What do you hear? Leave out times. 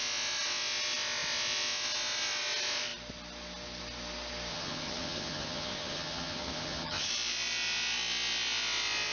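Bench grinder running with an abrasive wheel while the multi-tool's handle is pressed against it, a steady rasping hiss over the motor's hum.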